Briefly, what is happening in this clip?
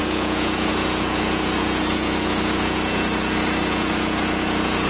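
Small gasoline engine of a Harbor Freight band sawmill running steadily under load as the band blade cuts through a black walnut log.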